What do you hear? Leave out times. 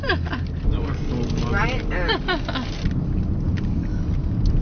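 Steady low road rumble inside a moving car's cabin, under laughing and brief voices.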